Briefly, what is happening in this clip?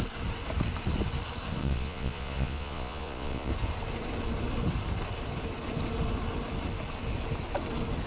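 Wind buffeting the microphone of a camera on a moving mountain bike, with the tyres rumbling on a gravel road.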